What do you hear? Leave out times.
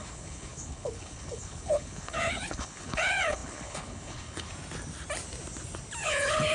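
Newborn Labrador puppies squeaking and whimpering while nursing.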